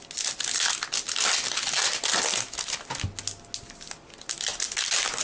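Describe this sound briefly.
Foil trading-card pack wrappers being torn open and crinkled, in irregular bursts.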